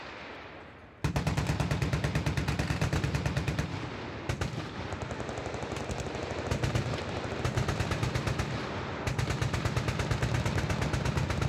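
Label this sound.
machine gun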